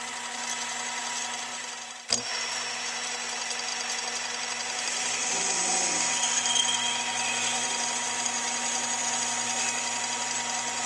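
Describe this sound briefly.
A few sharp metal clicks and knocks as stock is set in a lathe chuck.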